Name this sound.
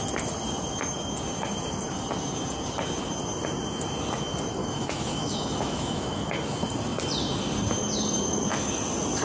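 footsteps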